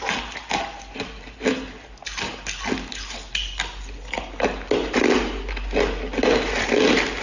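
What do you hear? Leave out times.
Hard, crunchy frozen coloured ice being bitten and chewed.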